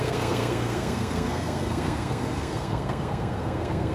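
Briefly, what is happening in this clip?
Steady low rumble with a hiss while riding a bicycle along a city street.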